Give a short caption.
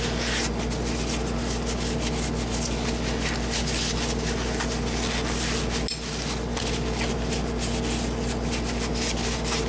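A paper towel wetted with acetone rubbing over a gun-blued steel pistol slide, wiping off the bluing to stop its reaction, with a few sharp clicks as the metal is handled.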